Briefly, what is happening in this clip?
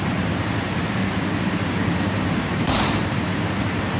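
Hand hammer striking hot axe steel on an anvil during forging: three sharp blows, unevenly spaced, each with a short ring, over a steady low hum.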